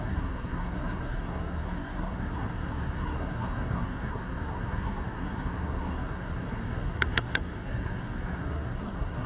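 Emergency-vehicle siren running through a quick warbling yelp, then switching to a slow wail that rises and falls, over a low steady background rumble. Three quick sharp clicks come about three quarters of the way through.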